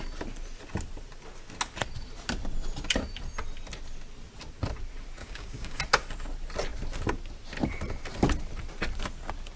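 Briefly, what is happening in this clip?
Irregular clicks, rustles and crinkles of hand handling: a taped wiring-harness bundle being pushed through a rubber grommet and the corrugated rubber boot being worked into place.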